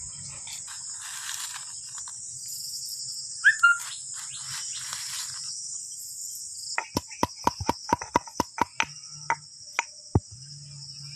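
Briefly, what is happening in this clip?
Crickets chirping steadily in a continuous high drone.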